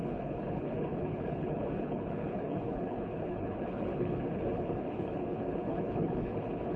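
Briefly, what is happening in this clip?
Steady road rumble of a vehicle driving: engine and tyre noise. A single sharp click comes late on, and the rumble is briefly lower after it.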